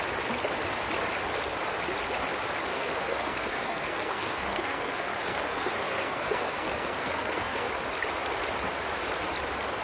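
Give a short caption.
Creek water flowing: a steady, even rush of running stream water, with a few faint ticks.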